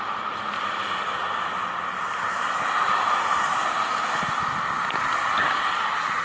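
Road traffic on a bridge, a steady tyre-and-engine noise that swells as cars pass about two and a half seconds in and again near the end, with wind on the microphone.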